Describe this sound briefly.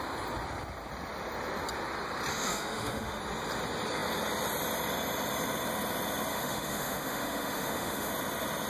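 Truck-mounted crane's engine running steadily.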